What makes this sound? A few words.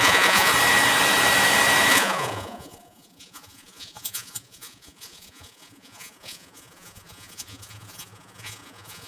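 hair dryer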